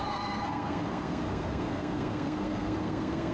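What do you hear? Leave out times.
EP09 electric locomotive hauling a passenger train, with a steady whine that climbs slowly in pitch as the train gathers speed.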